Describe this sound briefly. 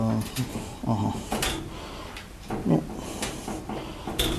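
A man's drawn-out hesitation sound, a few faint voice fragments, and faint clicks and rustles of handling.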